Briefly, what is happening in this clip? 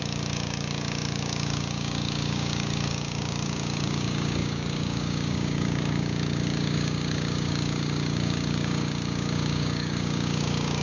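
Engine-driven water pump running steadily, with an even, unchanging hum while it pumps out a pond.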